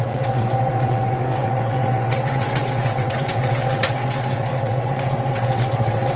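Electric paper shredder's motor running with a steady hum, with paper crackling and rustling at the feed slot as a sheet is pawed and drawn into the cutters; a sharp click about three and a half seconds in.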